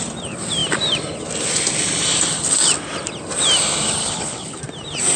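Young chickens (black Australorp and Leghorn pullets) peeping: scattered short, high cheeps that slide downward in pitch. A stretch of rustling handling noise runs through the middle.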